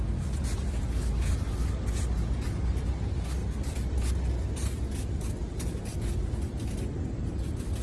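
Steady low rumble of street traffic, with footsteps crunching in packed snow as short, irregular crackles.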